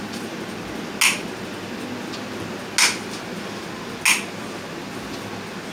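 Three sharp clicks, about a second and a half apart, over quiet room noise.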